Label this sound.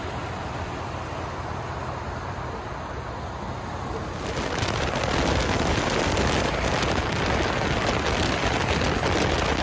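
wind noise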